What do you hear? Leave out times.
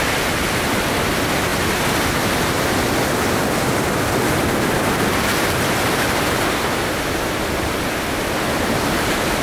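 Pacific Ocean surf breaking and washing ashore.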